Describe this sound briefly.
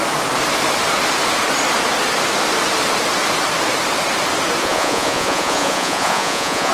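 Waterfall.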